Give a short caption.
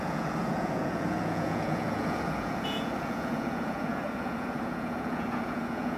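Heavy diesel engine of a Kato hydraulic excavator running steadily under load.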